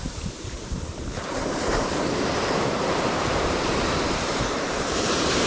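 Surf on a sandy beach: a broken wave's foamy wash comes up the sand, swelling about one and a half seconds in and staying up, with gusty wind buffeting the microphone.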